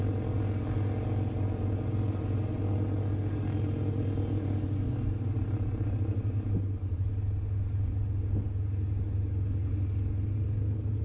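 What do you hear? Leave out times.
Piston aircraft engine running steadily at low power, a loud even drone.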